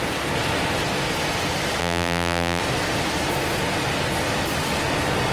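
Industrial continuous nut-frying line running: a steady, loud machine noise with a faint high whine, with no beats or knocks in it.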